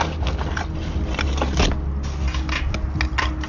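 Lumps of charcoal being dropped by hand into a metal chimney starter: irregular clinks and knocks, the loudest about one and a half seconds in.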